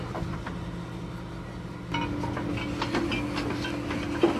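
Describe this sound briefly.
Fired terracotta tiles clinking against one another as they are handled and stacked: many short, irregular clinks with a slight ring.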